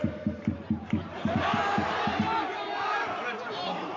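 Football crowd chanting on the terraces, with a fast rhythmic beat of about five strokes a second that stops about two and a half seconds in, leaving mixed crowd shouting.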